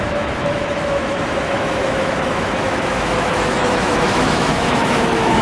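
Articulated street tram approaching on street track: a steady rumble of wheels and running gear with a faint whine that slowly drops in pitch, growing a little louder.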